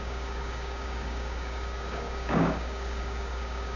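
A door slamming shut once, about two and a half seconds in, over a steady low hum on an old film soundtrack.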